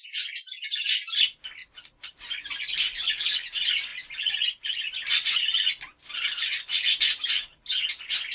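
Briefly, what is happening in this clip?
Parrots calling: a rapid, continuous string of short, shrill chirps and squawks.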